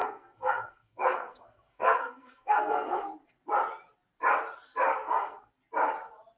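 A dog barking again and again, about nine loud barks roughly a second apart.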